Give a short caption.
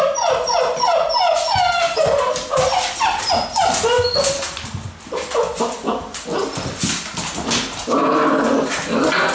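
Dogo Argentino puppies whining and yipping in a quick string of short, high calls while they play.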